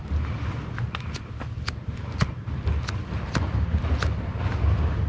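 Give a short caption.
Low, steady rumble of wind buffeting the microphone, with many short, sharp clicks scattered throughout.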